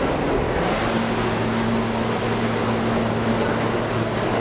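An R68 subway train moving along the station platform: a steady rumble of wheels and motors, with a low steady hum coming in about a second in.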